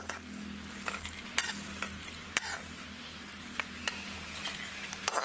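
Steel spatula scraping dry-roasted coconut and red chilli masala from an iron pan into a steel mixer jar: a dry rustling scrape broken by several sharp metal-on-metal clinks and taps. A low steady hum runs underneath.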